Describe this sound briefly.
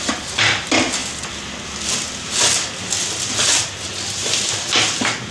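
Hand kneading whole-wheat chapati dough in a stainless steel bowl: irregular presses and slaps of the dough.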